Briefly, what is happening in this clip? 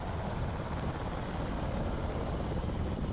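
UH-60 Black Hawk helicopter in flight: a steady, dense rush of rotor noise, heard from a rope slung beneath the aircraft.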